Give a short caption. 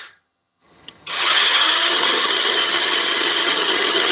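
21 V NaTiddy 6-inch cordless mini chainsaw running.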